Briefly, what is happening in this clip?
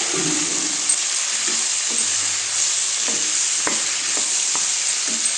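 Onions and tomato chunks sizzling in butter and ghee in a kadhai, with a wooden spatula stirring and knocking against the pan several times.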